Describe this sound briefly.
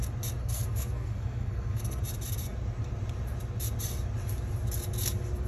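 Lemon being zested on a rasp-style grater: about a dozen short, irregular scraping strokes of the peel across the metal teeth, over a steady low hum.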